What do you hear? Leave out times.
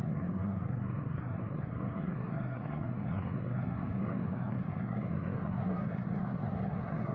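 Self-driving Evatech lawn mower running steadily as it travels across the grass, a loud, even mechanical hum.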